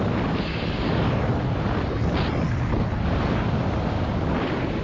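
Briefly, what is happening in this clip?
Suzuki DR650 RSE's single-cylinder four-stroke engine running as the motorcycle rides along, heavily mixed with wind buffeting on the camera microphone.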